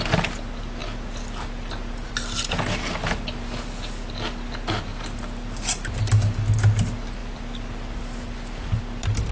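Crinkling of a plastic potato-chip bag as a hand reaches in, then crisp crunching of potato chips being chewed. Near the end, a quick run of typing on a compact round-key computer keyboard.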